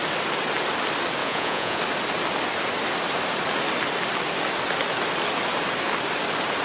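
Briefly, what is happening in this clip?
Steady rain falling, an even, dense hiss of many drops.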